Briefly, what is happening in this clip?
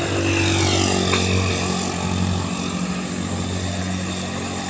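Diesel truck engines pulling a heavy load up a steep grade, a steady low drone throughout.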